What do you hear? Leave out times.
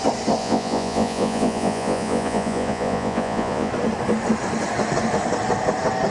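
Steam locomotive Blanche, a narrow-gauge Hunslet saddle tank, piloting the Double Fairlie James Spooner, working a train in with a steady rhythm of exhaust beats that grows louder as it approaches and passes close.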